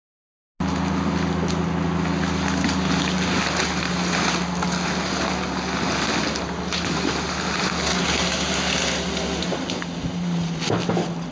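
A Green Goddess fire engine's engine running steadily while its water jet hisses and splashes, with irregular sharp splash spikes. About nine and a half seconds in, the low engine hum drops away and the splashing goes on.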